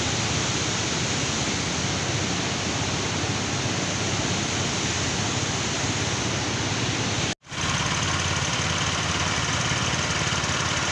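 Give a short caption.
Floodwater in a swollen, muddy river rushing and churning over rocks.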